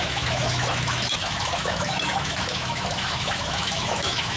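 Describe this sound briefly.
Steady splashing of running water, with short clicks and scrapes of a knife and fork on a plate as a steak is cut.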